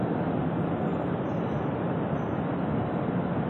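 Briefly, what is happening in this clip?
Belt conveyor running over its steel troughing idler rollers, a steady, unbroken mechanical noise.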